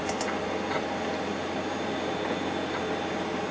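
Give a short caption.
Computer mouse button clicking in quick runs of several clicks at a time, over a steady background hiss.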